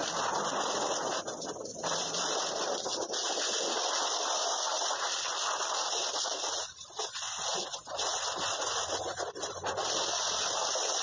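Garden hose spraying water onto a soaked shag rug and wet concrete floor: a steady hiss and patter that dips briefly a couple of times.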